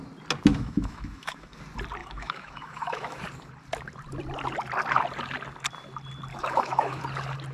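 Kayak being paddled: the paddle blade swishes through the water in a stroke about every two seconds. About half a second in come a few sharp knocks and a low thump.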